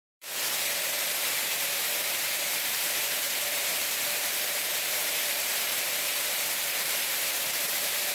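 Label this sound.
rain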